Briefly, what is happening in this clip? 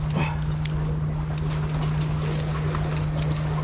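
A steady low mechanical hum with a rumble beneath it, engine-like, throughout. Scattered light clicks and taps come from handling a small yellowtail in a landing net with a fish grip and knife while bleeding it.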